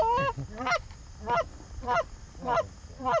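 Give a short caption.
Canada goose honking.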